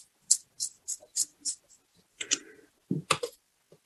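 Toothbrush bristles being flicked to spatter white acrylic paint: a faint, crisp flick about three times a second. Near the end a scratchier rustle and a few louder knocks of handling.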